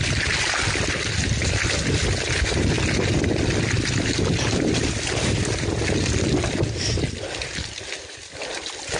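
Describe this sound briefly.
Mountain bike ride noise on a muddy trail: wind buffeting the microphone and tyres rumbling through mud and over rough ground.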